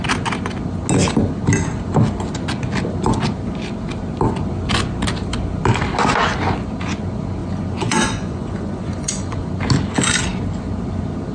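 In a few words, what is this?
dishes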